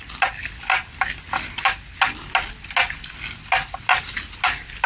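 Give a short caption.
Water buffalo chewing mouthfuls of marsh plants.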